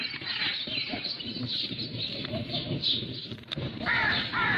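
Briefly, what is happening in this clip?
Dawn chorus: many small birds chirping and singing at once in a dense, continuous twittering.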